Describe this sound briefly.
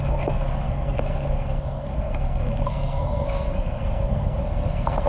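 Spinning reel being cranked to wind in line, a steady low whirr.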